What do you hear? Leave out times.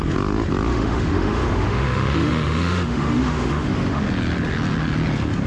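Motocross dirt bike engine revving up and down continuously as it is ridden hard around the track, with wind noise over it.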